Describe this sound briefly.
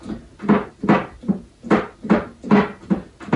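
Small wood screw driven by hand with a screwdriver through a steel hinge leaf into a wooden cabinet lid.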